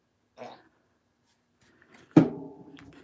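A nearly empty squeeze bottle of gold acrylic paint being squeezed, making a squirty noise: a sudden loud, buzzing sputter about two seconds in that lasts about a second. The bottle is running low on paint, so it spits air along with the paint.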